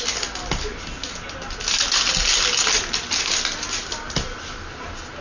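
Basketball card pack wrappers crinkling and tearing as packs are ripped open by hand. The rustling comes in several irregular bursts, the strongest about one and a half seconds in.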